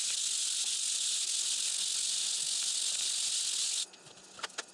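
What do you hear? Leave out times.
A 3D-printed plastic part rubbed back and forth by hand on sandpaper over a granite surface plate, a steady scratchy hiss, lapping its face flat.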